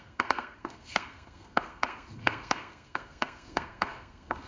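Chalk writing on a blackboard: an irregular string of sharp taps, several a second, as the chalk strikes the slate, with short scratching strokes between them.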